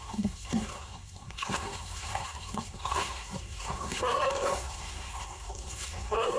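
A dog whining in two short wavering calls, about four and six and a half seconds in, over light splashing of legs and a net being pushed through shallow water.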